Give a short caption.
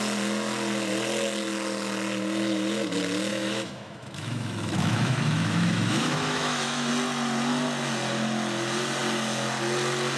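Mega truck's engine running hard at high, steady revs as it digs through mud.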